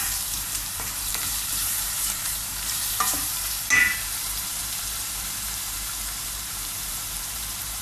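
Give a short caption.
Wooden spoon stirring and clacking against a stainless steel pot as chopped onion and red spice fry in oil, over a steady sizzle. The spoon clacks come irregularly.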